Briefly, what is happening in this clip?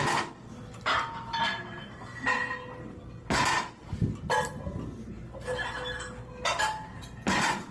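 Iron weight plates on a Rolling Thunder lifting handle's loading pin clanking and clinking as the loaded pin is lifted and set back down on the plates.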